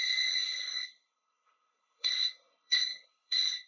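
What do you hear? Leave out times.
Quest XPointer Max pinpointer's alert tone as it detects a coin: a short beep.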